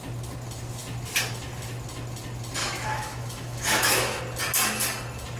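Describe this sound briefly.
Wire dog crate clinking and rattling in a few short bursts as a hand works at it, over a steady low hum.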